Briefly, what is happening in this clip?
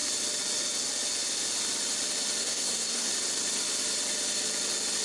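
Small model steam engine running and hissing steadily. A few light clicks come first.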